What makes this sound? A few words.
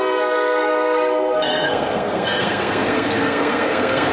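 train crossing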